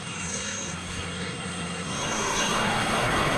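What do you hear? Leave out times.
Outdoor ambience of a swollen creek.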